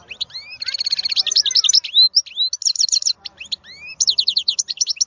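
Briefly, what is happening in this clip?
Wild-caught European goldfinch singing.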